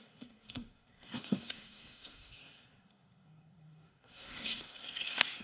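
Steel tape measure being pulled out and then let run back in: two rasping runs of about a second each with small clicks. The second run ends in a sharp snap as the tape case closes.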